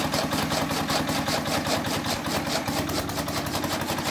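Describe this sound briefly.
Stationary diesel engine running steadily under load, belt-driving a chaff cutter whose flywheel blades chop green fodder, with a fast, even beat.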